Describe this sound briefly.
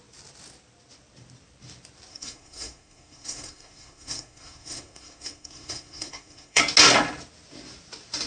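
Scissors cutting through fabric. Soft scattered snips and clicks come first.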